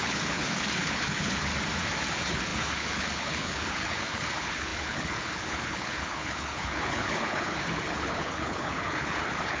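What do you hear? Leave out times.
Haitian XL-200 rollover car wash machine spraying and splashing water over a car while its brushes scrub: a steady hiss of water on the car and the wet floor.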